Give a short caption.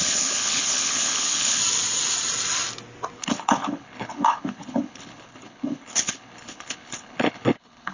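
Small grey pellets poured from a plastic tub into a tube to fill a clock's drive weight.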